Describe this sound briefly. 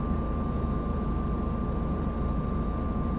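Cabin sound of a New Flyer D60HF articulated bus on the move, with the drone of its Detroit Diesel Series 50 four-cylinder diesel and Allison B500R6 transmission.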